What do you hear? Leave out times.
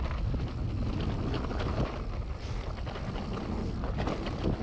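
Mountain bike riding a rough trail.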